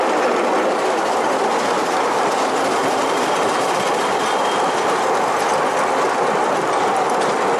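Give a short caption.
Miniature steam railway train running with a steady clatter of wheels on the track.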